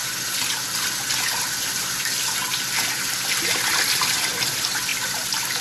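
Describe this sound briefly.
Kitchen tap running steadily into a sink.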